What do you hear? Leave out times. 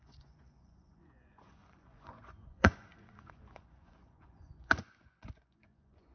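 Hatchet splitting firewood on a chopping stump.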